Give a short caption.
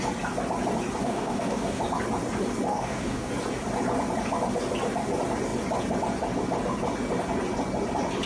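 Aquarium air stones bubbling steadily, a constant watery babble of bubbles rising and breaking at the surface.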